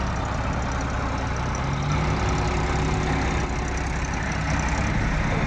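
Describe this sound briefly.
Massey Ferguson 241 DI tractor's three-cylinder diesel engine running under heavy load as it drags a loaded trailer through deep mud.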